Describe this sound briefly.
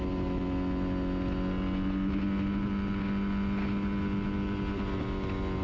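A 2022 Honda CRF250RX dirt bike's single-cylinder four-stroke engine running hard at high revs while accelerating to about 100 km/h on a gravel road.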